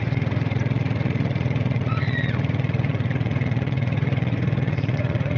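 Motorboat engine running steadily under way, a loud even drone with a fast regular pulse that holds the same speed throughout.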